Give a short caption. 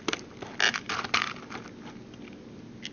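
Small plastic BeadOs craft beads clicking and rattling as fingers pick through them in a plastic compartment tray.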